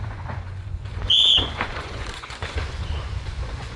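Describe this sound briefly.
Downhill mountain bike riding on a dirt race track: tyres skidding and crunching over dirt and the bike rattling over bumps, with spectators shouting. Three loud, shrill whistle blasts cut through.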